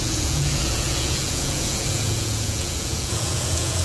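Mixed vegetables sizzling in ghee on a hot flat griddle: a steady hiss.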